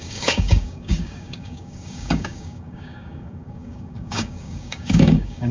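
A few scattered clicks and light knocks from handling pine strainer sticks, a pen and a tape measure on a paper-covered workbench, the loudest knock near the end.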